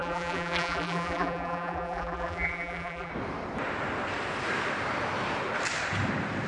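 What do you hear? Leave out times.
Ice hockey game play in a large echoing rink: a steady wash of skates on the ice.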